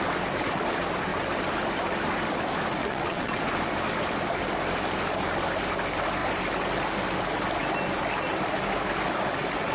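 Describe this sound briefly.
Small rocky stream running steadily, water pouring through a narrow gap between boulders into a pool.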